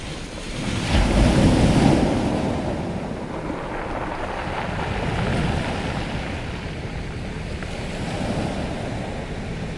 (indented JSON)
{
  "title": "Pebble beach remnant Deoksan",
  "date": "2019-11-10 13:00:00",
  "description": "Returning to this remnant pebble beach one year on...there is increased military security along the coast in this area...access is restricted...",
  "latitude": "37.38",
  "longitude": "129.26",
  "altitude": "6",
  "timezone": "Asia/Seoul"
}